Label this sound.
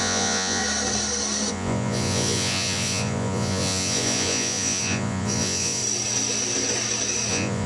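wood lathe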